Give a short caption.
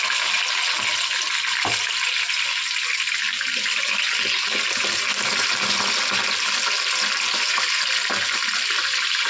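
Batter-coated rohu fish steaks frying in hot oil in a pan: a steady, dense sizzle with fine crackling.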